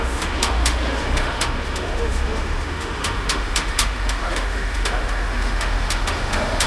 rain gutter, tyrševa - water drops, passers-by
Maribor, Slovenia